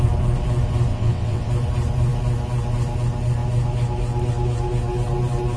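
A steady low hum with faint overtones.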